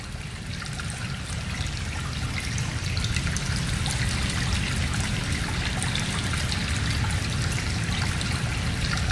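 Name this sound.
water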